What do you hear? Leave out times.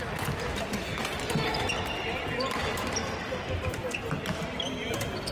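Badminton rackets striking a shuttlecock in a rally: sharp clicks at irregular intervals, with short squeaks of shoes on the hardwood court. Everything echoes in a large sports hall, over a background of players' voices.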